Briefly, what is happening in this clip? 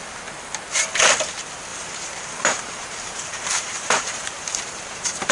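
Hand tools digging into sand and gravel.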